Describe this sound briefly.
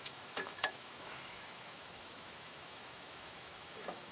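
Steady high-pitched insect chorus, with about nine sharp metallic clicks and clacks scattered through it as the hydraulic hose quick-couplers of the RK24 tractor's front loader are worked and snapped back onto their fittings.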